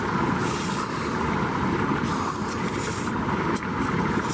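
Strong wind rushing against a tent, a steady noisy roar whose upper hiss swells and fades in gusts.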